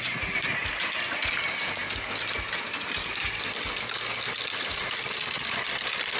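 Battery-powered ride-on toy Jeep driving on concrete: its electric drive motors and gearboxes whirring, with its hard plastic wheels clattering over the pavement in a steady run of small clicks.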